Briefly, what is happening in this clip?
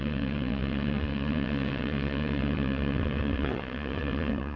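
JCB backhoe loader's diesel engine running steadily as the machine pushes a pile of soil with its front bucket.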